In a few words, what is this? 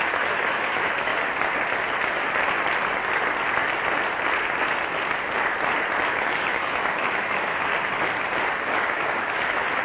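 applause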